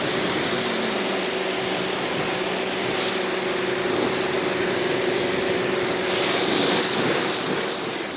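Pressure washer spraying, rinsing soap foam off a vehicle: a steady hiss of the water jet with a steady motor hum under it, fading out near the end.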